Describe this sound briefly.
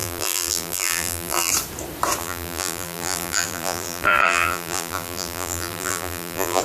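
Raw yellow bell pepper strips being bitten and chewed.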